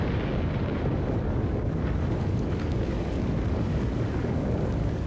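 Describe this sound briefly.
Sakurajima volcano erupting.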